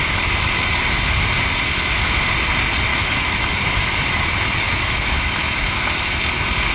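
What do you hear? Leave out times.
Yamaha WR250X's single-cylinder four-stroke engine running steadily as the motorcycle rides along, with wind rushing over the microphone.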